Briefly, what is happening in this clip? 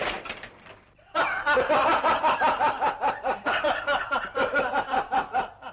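A single sharp pistol shot.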